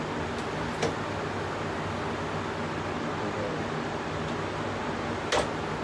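Hercules 12-inch miter saw's miter table being swung to its detent stops, the saw not running: a faint click about a second in, then a sharp click near the end as it lands in a stop.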